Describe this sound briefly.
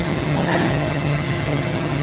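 High-frequency wood-panel gluing press and its hydraulic unit running: a steady industrial machine hum.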